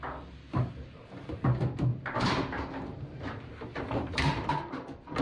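Foosball table in play: the ball striking the players' figures and the table walls, and the rods knocking, in sharp irregular knocks a second or so apart.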